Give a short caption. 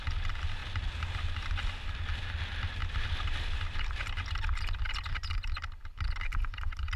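Mountain bike riding fast down a dirt singletrack: tyres rolling and crunching over the trail and the bike rattling and ticking, with heavy wind rumble on the camera's microphone.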